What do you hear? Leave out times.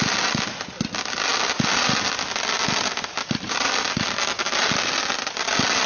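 Wolff Planet Explosion, a 101-shot firework cake, firing: a rapid string of launch reports and bursts, with long stretches of dense crackling.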